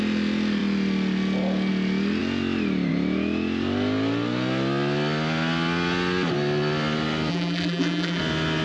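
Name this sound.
motorcycle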